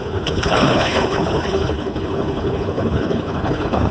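A person jumping off a motorboat into the sea: one splash about half a second in that fades out over a second or so, over the steady running of the boat's engine.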